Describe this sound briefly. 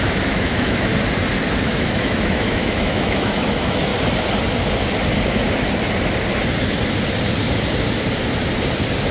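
Steady rush of a fast, shallow mountain stream running over rocks.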